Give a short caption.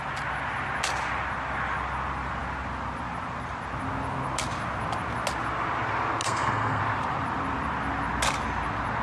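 Hands slapping and catching a drill rifle during spins: about six sharp cracks at uneven intervals, over a steady outdoor hiss.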